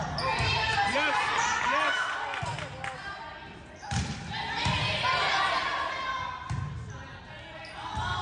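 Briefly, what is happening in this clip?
Volleyball being played on a hardwood gym court: repeated thuds of the ball being struck and bouncing, and of players' feet, under indistinct calls and chatter from players and spectators, echoing in the gymnasium.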